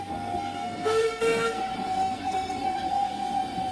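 Narrow-gauge train running along the track, with a short whistle blast about a second in, lasting under a second, over a steady high tone.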